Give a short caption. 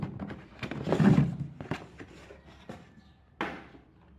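Cardboard shipping box handled by hand, its flaps pushed open and knocked: a string of separate thunks and scrapes.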